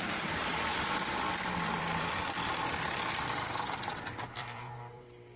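Postwar Lionel O gauge locomotives with Pullmor motors running on three-rail track, their whir and wheel clatter dying away over about five seconds as the train slows, leaving a low steady hum.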